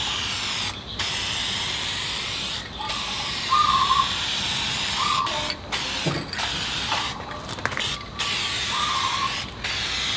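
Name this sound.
spray paint can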